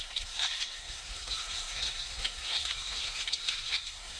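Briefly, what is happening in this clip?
Water gushing and splashing in a steady rush over a low rumble.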